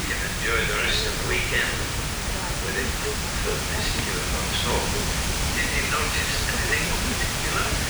Jacksons Ln, Scarborough, UK - gold cup 2022 ... 600s practice ...
the steve henshaw gold cup 2022 ... 600s practice group one then group two ... dpa 4060s clipped to bag to zoom h5 ...